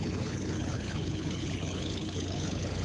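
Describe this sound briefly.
Ship's machinery running with a steady low engine hum under an even hiss.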